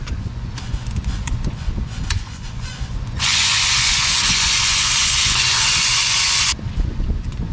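Tools clink against the engine for a few seconds. Then an air ratchet runs with a steady hiss for about three seconds and stops abruptly, backing a bolt out of the glow plug relay and heater solenoid bracket.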